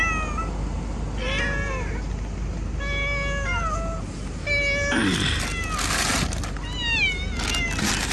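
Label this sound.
cat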